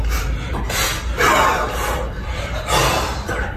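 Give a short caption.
A man's hard, rhythmic breathing while lifting a kettlebell for repetitions.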